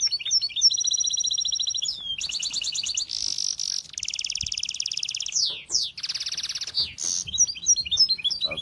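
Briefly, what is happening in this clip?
A mockingbird singing a string of varied short whistled and chirped phrases.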